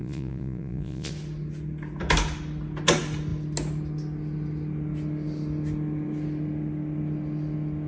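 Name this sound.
hum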